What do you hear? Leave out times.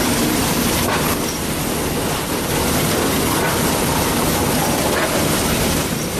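Sawmill chain conveyors running: steel drive chains rattling over sprockets and sawn boards knocking together as they are carried across the transfer decks. It is a steady, dense clatter with frequent sharp knocks, and the mix shifts a few times.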